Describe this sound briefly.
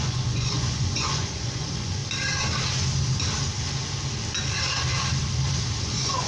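Metal spoon stirring and scraping potato and cauliflower in an aluminium kadai, over a steady sizzle of the vegetables frying.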